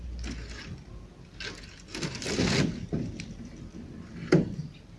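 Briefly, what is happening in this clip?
Irregular knocks and scraping rustles.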